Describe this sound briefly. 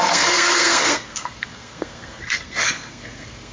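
The electric drive of a LEGO model truck, two LEGO L motors geared 1:1, whining as the truck drives across a wooden floor.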